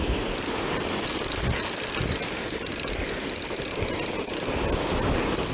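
Fishing reel being cranked steadily as a hooked fish is reeled in, its gears whirring and clicking, with wind buffeting the microphone.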